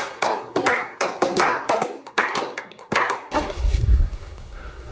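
Several people clapping hands in an uneven rhythm for about three and a half seconds. It cuts off suddenly into outdoor ambience with low rumble on the microphone and a heavy thump.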